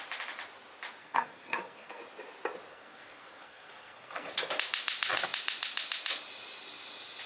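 A few light ceramic knocks as the lid is set on a clay donabe pot, then a gas stove's igniter clicking rapidly for about a second and a half, several clicks a second, until the burner catches and settles into a steady hiss.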